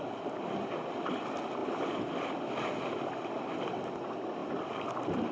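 Steady rush of wind and choppy sea water around a moving boat.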